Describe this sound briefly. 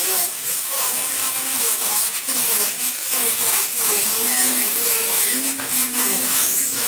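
Corded angle grinder cutting through the edge of corrugated tin roofing.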